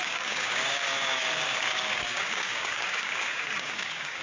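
Audience applauding. The clapping is dense and steady, then dies away near the end.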